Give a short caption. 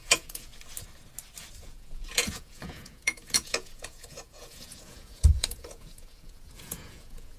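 Metal wrench clicking and knocking on the nuts of a marine diesel's exhaust elbow as they are tightened. The clicks and knocks come irregularly, a few louder than the rest.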